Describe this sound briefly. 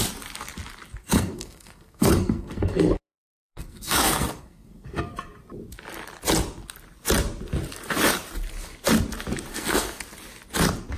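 Hands squishing, kneading and stretching a large mass of slime mixed with clay and glitter, making irregular sticky clicks, pops and crackles.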